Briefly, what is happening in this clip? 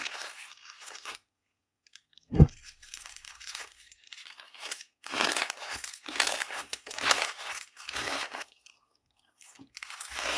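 Crunchy clear slime packed with small plastic beads being squeezed and kneaded by hand, making squishy crackling crunches in irregular bursts with short pauses between squeezes.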